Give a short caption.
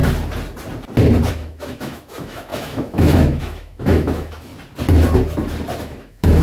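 Padded boxing gloves landing punches in sparring: about seven sharp thuds at irregular intervals, each trailing off briefly.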